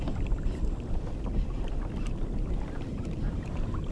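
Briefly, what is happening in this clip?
Wind rumbling on the microphone over a kayak on choppy water, with small splashes and light knocks against the hull.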